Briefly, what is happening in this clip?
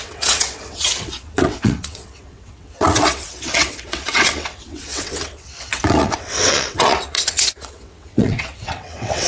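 Small items being lifted out of a wooden drawer and set down by hand: irregular clacks and knocks of plastic bottles and cases against wood, with short stretches of rustling.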